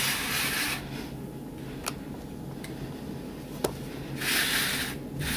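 Soft rustling of streptocarpus leaves and flower stalks as a hand parts and handles them, in a few short stretches with a couple of faint clicks in the middle.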